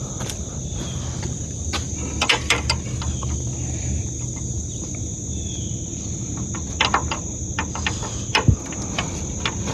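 Steady high-pitched chorus of crickets, with a few sharp clicks and knocks, the loudest about two seconds in.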